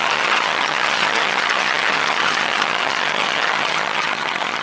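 Arena audience applauding, beginning to die down near the end.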